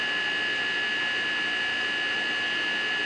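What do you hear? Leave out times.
Steady, unchanging hum with a few constant high whining tones over a faint hiss, holding the same level throughout.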